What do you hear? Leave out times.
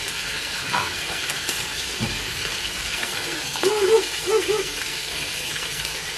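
Meat frying in hot fat in a large aluminium cooking pot over a wood fire, a steady sizzle.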